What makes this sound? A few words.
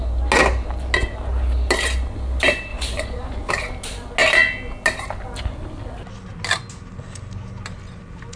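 cutlery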